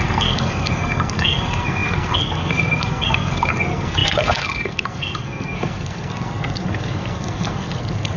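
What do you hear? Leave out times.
Water trickling and dripping off a gill net as it is pulled hand over hand out of the river, with small splashes and light knocks of the net and floats.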